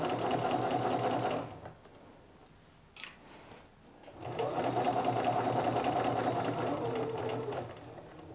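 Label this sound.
sewing machine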